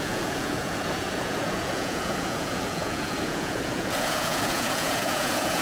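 Steady rush of water pouring over a small rocky cascade in a mountain stream, growing louder about four seconds in.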